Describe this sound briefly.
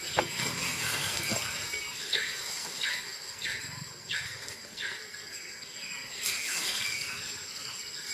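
Insects buzzing steadily at a high pitch, with many short, repeated bird chirps and scattered small clicks over them.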